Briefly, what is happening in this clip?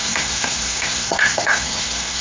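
Thick kita flatbread batter sizzling in hot oil in a frying pan, a steady hiss.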